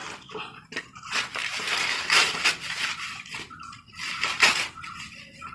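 Irregular crackling and crunching of dry kindling as a small clay wood-fired stove is stoked and fed by hand.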